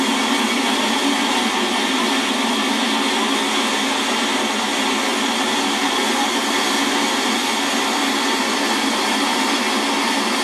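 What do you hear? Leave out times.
Waterfall rushing: a loud, steady, hissing rush of falling water with no low rumble, unchanging throughout.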